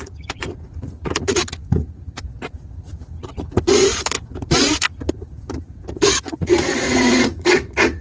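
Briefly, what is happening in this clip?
Ridgid 18V cordless driver running in several short bursts as it drives screws through a metal hinge into cedar.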